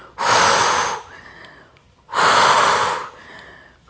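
A woman's forceful exhales through the mouth, two of them about two seconds apart and each about a second long. This is Pilates breathing, with each exhale timed to a core contraction as the legs switch.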